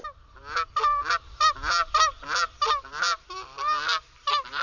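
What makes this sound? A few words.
swan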